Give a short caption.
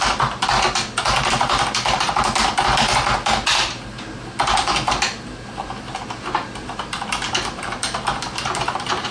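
Typing on a Skydigital NKEYBOARD Mechanic LED mechanical keyboard with Cherry MX Silent Red (low-noise linear) switches: a fast patter of keystrokes.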